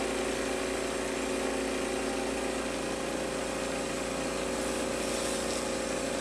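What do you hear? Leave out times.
Norwood LumberPro HD36 portable bandsaw mill running steadily, its engine under load as the band blade cuts along a large gum log.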